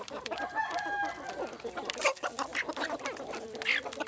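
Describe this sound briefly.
A flock of chickens and roosters clucking continuously while feeding, with many short sharp clicks of beaks pecking grain from a trough.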